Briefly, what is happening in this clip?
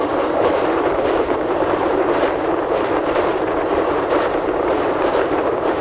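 Express passenger train running at speed, heard from aboard a coach: a steady rumble of wheels on rail with a clickety-clack of rapid clicks, as it crosses a steel truss river bridge.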